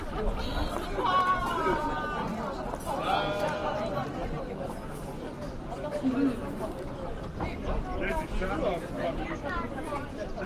hupperdange, street festival, craftsperson
On the street handcrafted building of bird breeding boxes. In the background people drinking and laughing.
Hupperdange, Straßenfest, Handwerker
Auf der Straße handwerkliches Bauen von Vogelnestern. Im Hintergrund trinken und lachen Menschen.
Aufgenommen von Pierre Obertin während eines Stadtfestes im Juni 2011.
Hupperdange, fête de rue, artisans
Fabrication artisanale de nids d’oiseaux dans la rue. Dans le fond, on entend des gens qui boivent et qui rient.
Enregistré par Pierre Obertin en mai 2011 au cours d’une fête en ville en juin 2011.
Project - Klangraum Our - topographic field recordings, sound objects and social ambiences
Hupperdange, Luxembourg, 2 August 2011